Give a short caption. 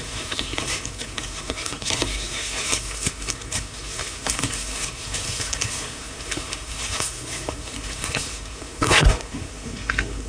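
A paper CD booklet and cardboard digipak being handled.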